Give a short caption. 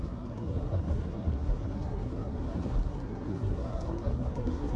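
Steady low rumble and hiss of a car driving, heard from inside the cabin.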